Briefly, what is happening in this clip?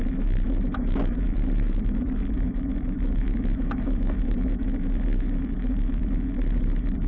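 Steady loud rushing noise of a bicycle ride, with a deep rumble under it, most likely wind and road noise on the ride camera's microphone.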